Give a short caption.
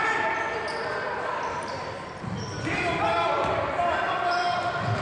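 A basketball bouncing on a hardwood gym floor, with spectators and players shouting and calling out on and off throughout, echoing in a large gymnasium.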